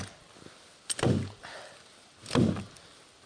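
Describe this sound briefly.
An axe chopping a dry, dead tree trunk lying in the snow.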